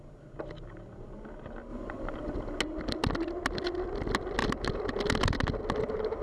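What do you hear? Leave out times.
Traffic pulling away from a green light, heard from a bicycle-mounted camera as the cyclist gets going: a hum that rises slowly in pitch and grows louder.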